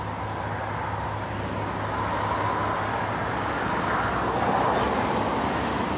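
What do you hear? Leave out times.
Road traffic going past close by.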